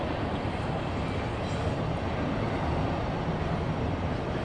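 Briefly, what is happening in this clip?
Double-stack intermodal container cars rolling past on a steel girder bridge, a steady noise of wheels on rail.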